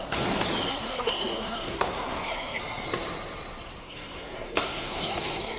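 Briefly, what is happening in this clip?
Badminton rally in an echoing hall.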